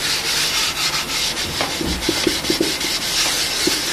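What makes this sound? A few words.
rag rubbing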